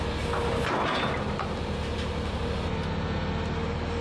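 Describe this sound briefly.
Hydraulic excavator's diesel engine running steadily.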